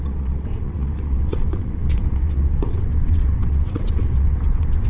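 Outdoor wind buffeting the microphone: a loud, uneven low rumble that swells about a second in, with a few faint ticks over it.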